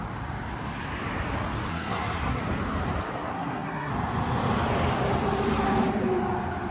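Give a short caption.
Road traffic on a multi-lane street.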